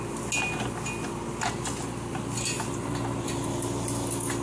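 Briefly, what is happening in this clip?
Kubota K008 mini excavator's diesel engine running steadily while its hydraulics work the bucket into a bush.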